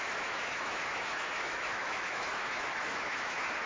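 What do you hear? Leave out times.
Audience applauding: dense, even clapping from a full hall.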